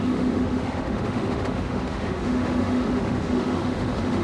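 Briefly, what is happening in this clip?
Cigarette Tiger offshore powerboat's engines running steadily at high speed, a constant drone over wind and water rush.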